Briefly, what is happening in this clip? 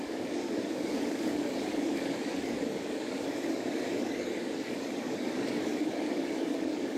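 An EP08 electric locomotive-hauled train passing at speed.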